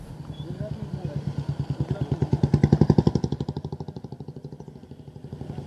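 A passing vehicle engine with a rapid, even throb that grows louder to a peak about three seconds in and then fades away, with faint voices underneath.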